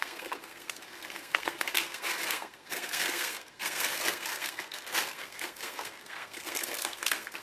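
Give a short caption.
Thin clear plastic wrapping crinkling and rustling as hands handle it and pull it back, with scattered sharper snaps among the steady crackle.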